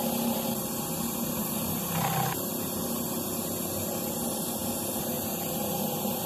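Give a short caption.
Pressure washer surface cleaner spinning over wet concrete: a steady spray hiss with the pressure washer's engine and pump running underneath.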